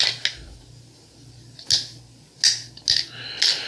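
About six sharp, unevenly spaced clicks and taps as a folding knife is picked up off a wooden desk and handled, its blade and lock clicking as it is closed.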